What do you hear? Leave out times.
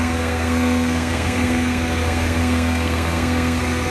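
Engine of a heavy house-moving trailer rig running steadily.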